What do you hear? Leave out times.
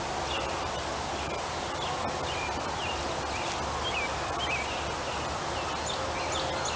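Small birds chirping over and over in quick, short high notes at dawn, over a steady low background hum.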